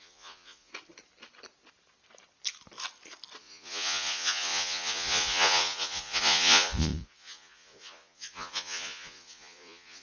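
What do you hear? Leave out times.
Close-miked eating of a sandwich.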